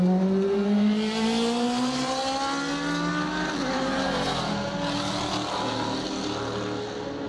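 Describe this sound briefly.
Cars' engines running at full throttle on a race circuit, repeatedly rising in pitch through the gears and dropping back as the cars shift, lift and pass. Several engines overlap, and the sound never lets up.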